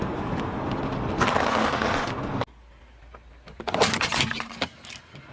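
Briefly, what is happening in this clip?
A car tyre rolls slowly over objects on asphalt and crushes them, in separate takes that cut off abruptly. First a vegetable stalk crunches.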